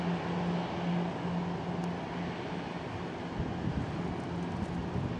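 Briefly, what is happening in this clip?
Four-engine Airbus A340 jet taxiing at low power, its engines giving a steady rush with a low hum beneath.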